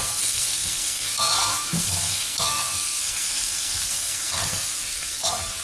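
Sliced bamboo shoots sizzling in oil in a wok while a slotted metal spatula stirs them. The spatula scrapes the wok and strikes it with a short ringing clank about every second or so.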